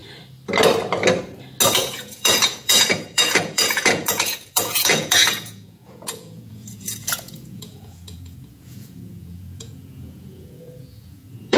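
Dry lentils tipped from a plate into a stainless steel pot, the plate clinking against the pot in a quick run of sharp clinks for about five seconds, with one more clink a little later.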